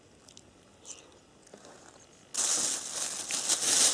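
A clear plastic bag crinkling loudly as it is grabbed and lifted, starting suddenly about two and a half seconds in; before that, only a faint click about a second in.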